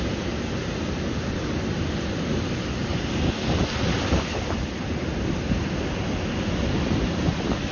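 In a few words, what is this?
ocean waves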